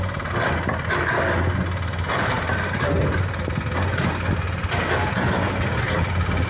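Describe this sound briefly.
Heavy construction machinery running: a steady diesel engine drone with scattered clanks and knocks.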